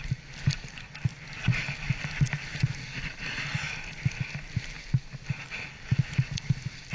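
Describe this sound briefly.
Skis running through deep powder snow: a steady hiss with a dense run of irregular thumps and knocks as the skis bounce through the turns.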